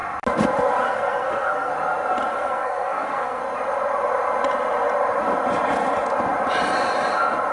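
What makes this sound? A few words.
sled dogs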